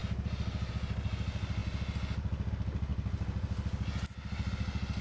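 ATV engine running at a steady idle, an even low pulsing throb, with a brief dip in level about four seconds in.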